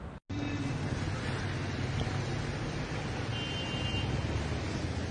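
Steady rush of floodwater and traffic on a flooded street, with cars moving through the water. A brief faint high tone is heard about three and a half seconds in. A short dropout just after the start marks a cut from the sound of a wadi torrent.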